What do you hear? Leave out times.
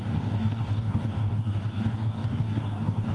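Garrett TPE331-6 turboprop of a Grumman Ag Cat crop duster running at steady power in flight, heard from inside the cockpit. It is a loud, unchanging drone dominated by a deep hum, the uncomfortable resonance this airplane produces.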